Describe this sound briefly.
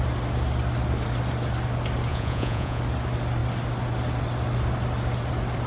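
Steady trickling of running water over a constant low hum, typical of a greenhouse hydroponic system's circulating pump and water flow.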